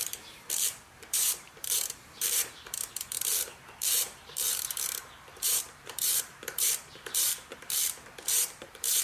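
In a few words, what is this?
ratchet wrench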